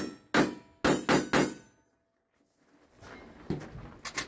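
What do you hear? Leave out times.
A string of about two dozen gunshots from revolvers and a lever-action rifle, fired in quick runs with two short pauses, the steel plate targets ringing after the hits.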